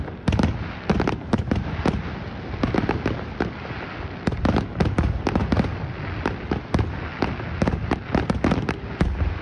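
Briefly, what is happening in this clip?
Aerial fireworks display.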